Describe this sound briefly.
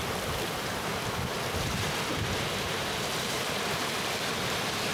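Sea surf washing and splashing among boulders on a rocky shore.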